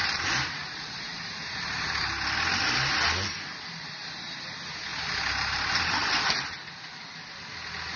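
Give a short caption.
2001 Dodge Ram 2500's turbocharged 5.9 L Cummins straight-six diesel revving hard several times, pitch climbing and dropping back between pulls, as the truck strains against a dumpster dragged by a strap.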